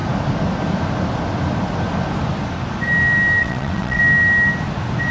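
Three door-closing warning beeps from an X'trapolis 100 electric train at a station stop, each about half a second long and all at one steady pitch, starting about two and a half seconds in. They sound over a steady low rumble inside the carriage.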